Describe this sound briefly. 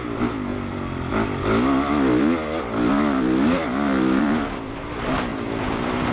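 Honda motocross bike's engine revving hard and backing off again and again as the rider accelerates, shifts and brakes, its pitch rising and dropping many times, with brief knocks from the bike over the rough track.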